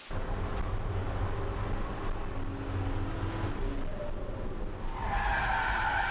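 BMW E36's engine running at around 5,000 rpm, heard from inside the cabin, with the sound briefly dropping out just after the start. From about five seconds in, the tyres squeal with a wavering pitch as the car slows and turns into a corner.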